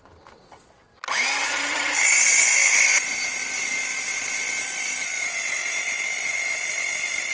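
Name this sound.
circular saw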